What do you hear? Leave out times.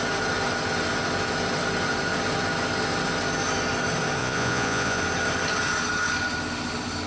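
Large engine lathe running under load while a boring bar's insert cuts the internal bore of a steel workpiece: a steady machine drone with a gear whine.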